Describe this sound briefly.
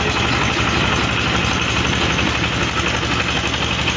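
Single-cylinder stationary diesel engine running steadily, driving a belt-driven air compressor.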